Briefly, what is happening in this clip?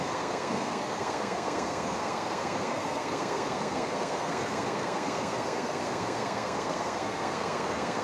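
Fast-flowing river water rushing over rocks, a steady, unbroken rush.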